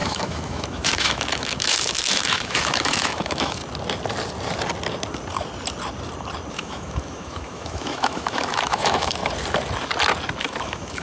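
A plastic snack packet crinkling and potato chips being crunched and chewed. The loudest, densest crackling comes in the first three seconds, with another short run of crunching near the end.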